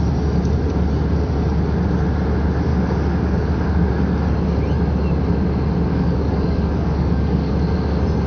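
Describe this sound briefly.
Steady cabin noise of an Airbus A321-200 in flight, heard inside the cabin: a constant low rumble of the jet engines and rushing airflow, without change.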